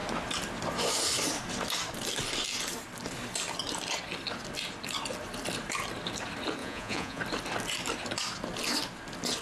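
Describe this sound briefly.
Close-up wet eating sounds of a man eating fish in ogbono soup by hand: steady chewing, lip-smacking and sucking.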